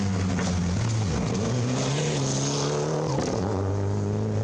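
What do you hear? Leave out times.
Rally cars, including Mitsubishi Lancer Evolutions with turbocharged four-cylinder engines, passing one after another through a gravel corner at speed. The engines rev up and fall back repeatedly through the gear changes, over the hiss of gravel thrown by the tyres. The sound jumps abruptly a few times as one car gives way to the next.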